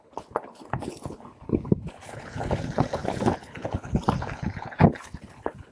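Full-suspension mountain bike rattling and clattering over rough ground, with many irregular small knocks and clicks.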